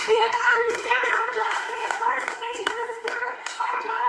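A woman's voice through a microphone over steady rhythmic hand clapping, about two to three claps a second.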